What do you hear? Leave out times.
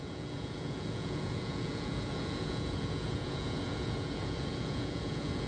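A loud, steady engine roar with a thin, high, steady whine running over it.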